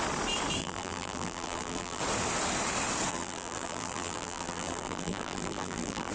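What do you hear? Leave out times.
Wind rushing over the microphone of a moving motorbike, a steady dense noise with engine and road rumble underneath.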